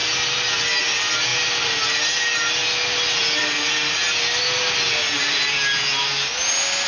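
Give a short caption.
Brief scratching and handling noises.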